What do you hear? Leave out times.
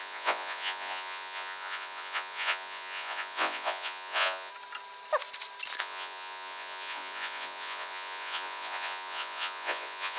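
Ratchet wrench clicking in quick runs as the brake caliper's bolts are turned in, with scattered knocks and clinks of metal tools and parts.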